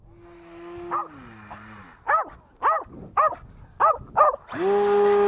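A dog barking excitedly in short, repeated barks. About four and a half seconds in, the RC warbird's electric motor and propeller start suddenly into a steady whine, with another bark over it near the end.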